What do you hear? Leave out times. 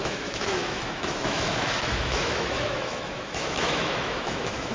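Boxing gloves landing in sparring: irregular thumps and slaps of punches on gloves and headgear, echoing in a large gym hall over background voices, with a few brief high squeaks.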